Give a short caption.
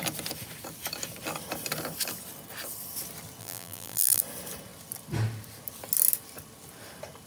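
Ratchet wrench turning the press screw of a chain riveting tool on a new motorcycle drive chain.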